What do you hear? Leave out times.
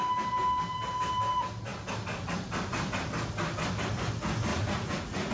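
Darjeeling Himalayan Railway narrow-gauge steam locomotive.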